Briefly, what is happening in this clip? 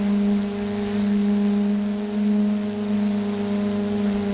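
Electric motors and propellers of an FPV drone in steady cruising flight, heard from its onboard camera: a loud, even buzzing hum that swells and eases slightly.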